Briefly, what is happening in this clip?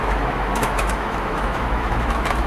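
Typing on a computer keyboard: irregular key clicks in short runs, over a steady low hum.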